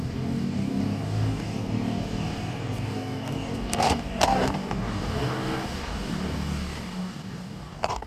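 A motor vehicle engine running nearby, a low steady rumble that dies away near the end. A few sharp clicks come in the middle and again near the end.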